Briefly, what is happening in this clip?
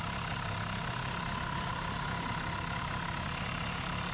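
Sherco trials motorbike's engine running steadily at a fast even beat.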